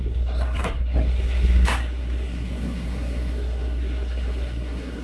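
Steady low drone inside a BR Class 159 diesel multiple unit, from its underfloor diesel engine, with a few clicks and knocks in the first two seconds, the sharpest about two seconds in.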